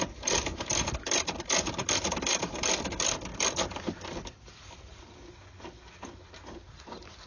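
Socket ratchet wrench clicking rapidly as it works a seat-track mounting bolt. The clicking stops a little under four and a half seconds in, leaving only faint handling noise.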